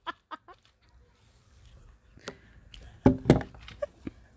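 Laughter tailing off in a quick run of short, breathy bursts, then a pause and a few sharp knocks and brief louder bumps about three seconds in.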